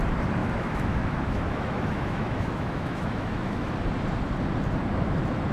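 Ocean surf breaking and washing onto a beach: a steady rushing noise with no single wave standing out, a few faint small ticks above it.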